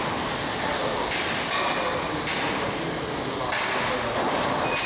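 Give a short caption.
Overhead transport carriage of an automated greenhouse bench system running along its rails with a bench hanging from it.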